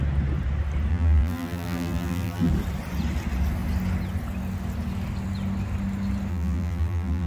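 A car's engine running steadily under tyre noise on a wet road, heard from inside the moving car.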